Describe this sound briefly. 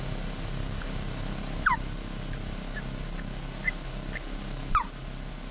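Osprey alarm calls given while defending the nest.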